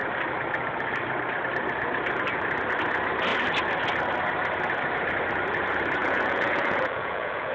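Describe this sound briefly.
IMT tractor diesel engine running steadily.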